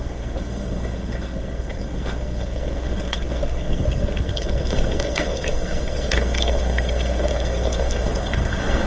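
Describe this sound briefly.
Homemade fog tornado machine running: a steady fan hum with a faint watery bubbling and scattered small ticks.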